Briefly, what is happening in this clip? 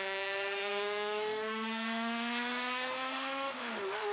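Historic racing motorcycle engines revving hard as they climb a hill-climb course. The overlapping engine notes rise and fall in pitch.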